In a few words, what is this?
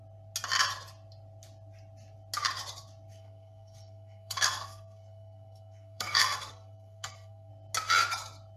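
spoon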